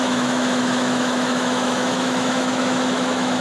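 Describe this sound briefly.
Avant 635 compact loader's diesel engine running steadily as the machine lifts and carries a bulk bag on its pallet forks.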